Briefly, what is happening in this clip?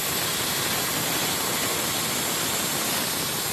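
Walk-behind concrete floor saw running steadily while its 20-inch diamond blade wet-cuts a concrete slab, a continuous grinding hiss of the blade over the engine's hum.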